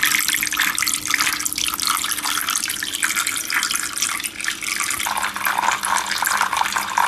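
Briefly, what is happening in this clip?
Water trickling and splashing from the spouts of a small handmade tabletop fountain into its pebble-lined basin, a steady light splashing with a faint steady hum underneath.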